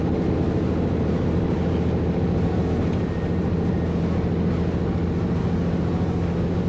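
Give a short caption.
Cabover Peterbilt 362 semi truck's diesel engine running steadily at highway cruise, with tyre and wind noise, heard from a camera mounted low on the outside of the truck.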